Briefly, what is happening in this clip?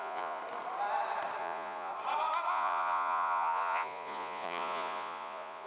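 Voices shouting and calling out in an echoing sports hall, with the thuds of a futsal ball kicked and bouncing on the court floor.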